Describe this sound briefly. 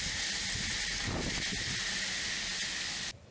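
Hurricane downpour and wind heard through an outdoor camera's microphone: a steady, dense hiss of driving rain with a couple of low gusts buffeting the mic.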